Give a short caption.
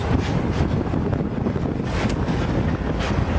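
Empty centerbeam flatcars of a CN freight train rolling past at steady speed.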